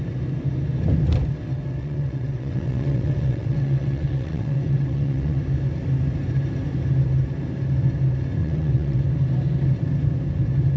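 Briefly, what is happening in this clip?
Steady low outdoor rumble.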